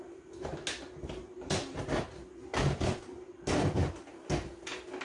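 Plastic knocking and scraping as a 3D-printed PETG hive connector is slid and pressed into place on the hive's plastic frame: a run of clicks and rubbing scrapes in short clusters, the loudest a little past the middle.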